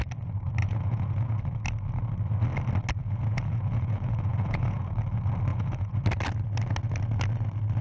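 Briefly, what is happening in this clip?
Longboard wheels rolling fast on a paved path, a steady loud rumble carried through the deck to a board-mounted camera, with many sharp clicks and knocks from cracks and grit in the surface.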